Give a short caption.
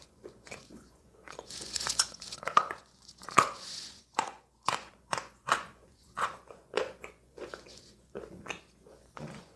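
Dry chalk bitten and chewed close to the microphone: a fast run of sharp crunches as pieces break between the teeth.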